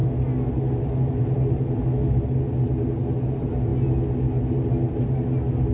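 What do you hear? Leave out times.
Airliner cabin noise during the landing roll: a steady, loud engine hum over a low rumble as the plane rolls along the runway.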